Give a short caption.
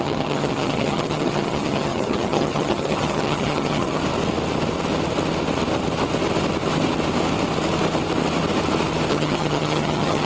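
A light airplane's engine drones steadily in flight, heard inside the cabin along with a constant rush of air noise.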